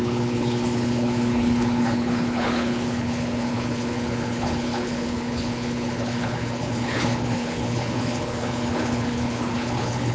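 Overhead Door model 100A garage door opener running as it raises a sectional garage door: its AC motor hums steadily under the rattle of the drive and door. It starts suddenly and stops near the end, the unit freshly adjusted and cleaned up.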